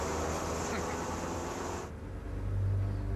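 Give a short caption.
Steady engine and road noise heard from inside a moving vehicle, a low hum under a hiss.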